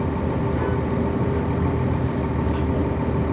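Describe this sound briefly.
Inside a 1999 NovaBus RTS transit bus, its Cummins ISC inline-six diesel running steadily with a constant hum.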